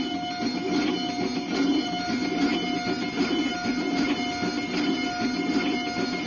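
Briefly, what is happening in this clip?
Dental milling unit cutting a crown from a zirconia block: the spindle burs run under a water-coolant spray with a steady whine over a loud hiss.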